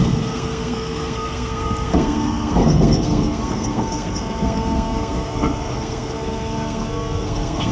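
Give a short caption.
Hydraulic straw baler running with a steady hum of several tones from its motor and pump.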